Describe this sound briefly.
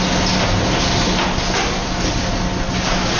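Automatic carton packing line running: a steady machine hum and conveyor noise, with irregular mechanical clacks and knocks as cartons are moved along the rollers and through the packing machine.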